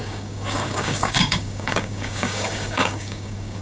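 Hands working braided Amsteel (Dyneema) rope, feeding the line through itself: faint rustling with three sharp clicks, one at about a second and a half, one just before two seconds and one at three seconds, over a low steady hum.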